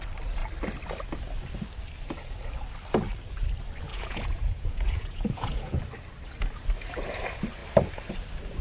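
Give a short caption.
A long bamboo pole plunged and worked in shallow, weedy flood water from a wooden boat.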